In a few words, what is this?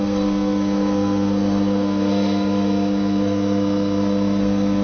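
mains hum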